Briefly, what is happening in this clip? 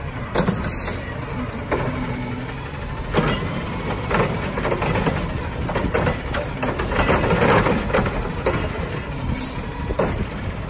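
Heil front-loading garbage truck working: its diesel engine runs and revs under hydraulic load.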